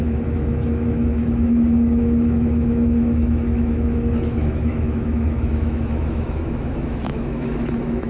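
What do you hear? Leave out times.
Schindler hydraulic elevator's pump motor humming steadily over a low rumble as the car rises, heard from inside the cab.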